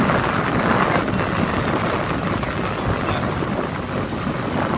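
Steady running noise of a moving auto-rickshaw, heard from inside its open-sided cabin, with wind rushing past.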